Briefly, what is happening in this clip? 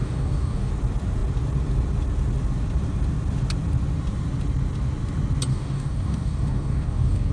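Steady low rumble of a Toyota car's engine and tyres heard from inside the cabin while driving.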